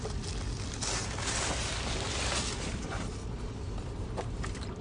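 Steady low rumble of a car cabin, with a few faint, brief rustles and light taps over it.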